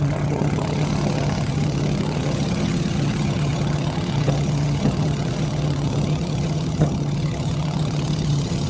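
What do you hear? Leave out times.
Single-engine propeller tow plane's piston engine running steadily at low power.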